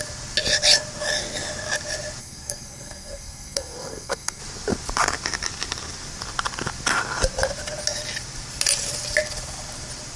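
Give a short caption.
Close-miked fidgety handling of small objects: irregular taps, clicks and scratches, a few of them sharp and loud, with some short squeaky rubs, over a steady background hiss.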